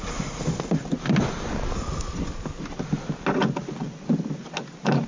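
Scattered sharp knocks and clicks of gear being handled and fastened, the loudest about four and a half seconds in. The outboard is not running.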